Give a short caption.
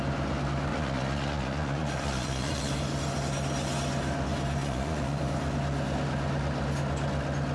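EMD GP9 diesel locomotives, two-stroke V16 engines, working as they haul a loaded stone train toward the listener.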